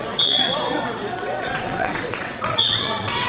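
Overlapping voices of spectators and coaches in a gymnasium, calling out and chattering at once. Two short, shrill high tones cut through, about half a second in and again near three seconds.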